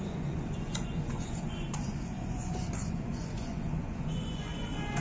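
Metal spoon clinking against a stainless steel bowl as salad is scooped onto a plate: a few light clicks, about a second apart, over a steady low hum.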